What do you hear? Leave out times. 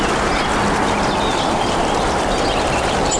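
Steady wind and road rush from a camera moving along an open road, with scattered short high bird chirps.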